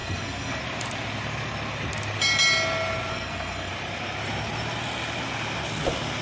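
Sonalika DI 35 tractor's diesel engine running steadily under heavy load while pulling a fully loaded trolley. A brief high-pitched tone sounds about two and a half seconds in, and there are a couple of short knocks.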